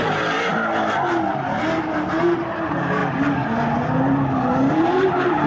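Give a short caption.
V8 muscle car doing a burnout: the engine held at high revs, its pitch rising and falling as the spinning rear tyres squeal.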